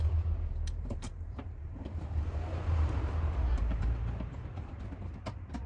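Steady low rumble with scattered light clicks and taps of hand tools on a stripped steel car door, as the window regulator inside is worked on.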